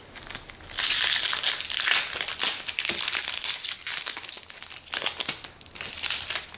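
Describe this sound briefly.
Foil wrapper of a Magic.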